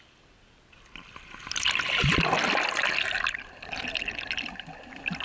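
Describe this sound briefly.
Seawater splashing and slapping against a waterproof camera held at the surface.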